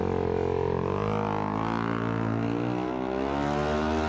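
Yamaha NMAX v1 scooter's 230cc single-cylinder engine with a JVT super head, pulling away with a heavy rider aboard. Its pitch rises quickly over the first second, dips briefly, then keeps climbing steadily as it accelerates.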